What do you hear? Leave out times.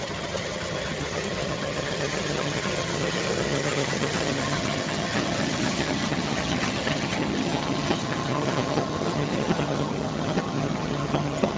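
Narrow-gauge steam locomotive approaching under steam, growing steadily louder.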